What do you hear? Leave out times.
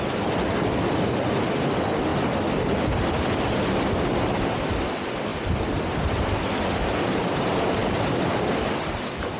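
Small Adriatic Sea waves washing up a sandy beach and drawing back.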